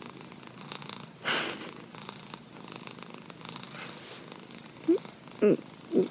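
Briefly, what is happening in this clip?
Persian-type long-haired cat purring softly and steadily while being stroked under the chin.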